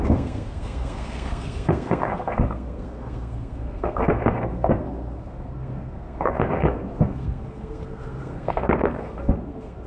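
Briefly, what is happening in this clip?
Aerial firework shells bursting.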